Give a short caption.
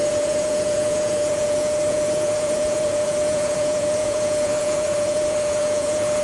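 Electric balloon pump running steadily, blowing air into a vinyl inflatable toy: a loud rush of air over a constant motor hum.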